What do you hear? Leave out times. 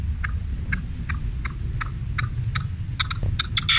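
A cat chattering at a bird.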